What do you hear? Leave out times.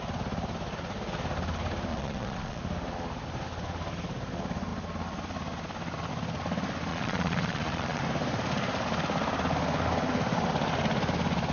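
Sikorsky S-92 helicopter on the ground with its main rotor turning: a loud, steady running noise from its twin turboshaft engines and rotor.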